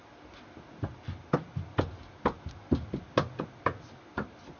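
A quick, irregular run of sharp knocks or taps, about fifteen, starting about a second in and stopping near the end.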